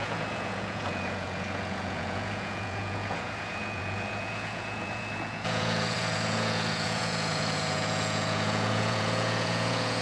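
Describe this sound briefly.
Toyota 2H turbo-diesel straight-six in a Galion 503 motor grader running steadily as the grader drives and works the gravel road, with a high steady whine over the engine note.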